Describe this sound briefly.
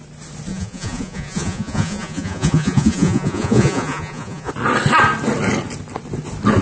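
Seven-week-old golden retriever mix puppies playing and scuffling, with scattered small knocks.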